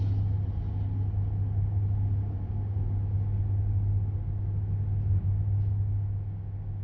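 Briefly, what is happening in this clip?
OTIS 2000 passenger lift car travelling in its shaft.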